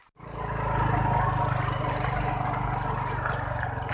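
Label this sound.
scooter engine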